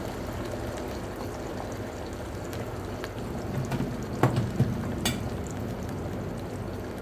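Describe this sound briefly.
Freshly added raw potato fingers deep-frying in hot oil in a kadhai: a steady sizzle. A few sharp clicks of a steel slotted spoon against the pan as they are stirred.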